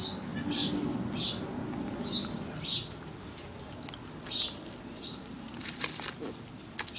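A Shetland sheepdog licking a hard lollipop: a string of short, wet licking smacks, about two a second at first, then sparser.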